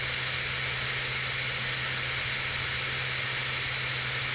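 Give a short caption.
Cirrus SR22's six-cylinder Continental piston engine and propeller running steadily in flight, a constant drone with a rushing hiss over it.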